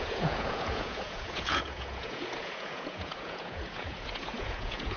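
Gentle wash of small waves on a pebbly, rocky shore, with one sharp click a little under two seconds in.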